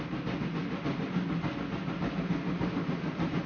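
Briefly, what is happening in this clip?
Two steam locomotives, class 50 No. 50 3648 and class 52 No. 52 8141, working up a grade side by side, their chuffing and running noise growing steadily louder as they approach.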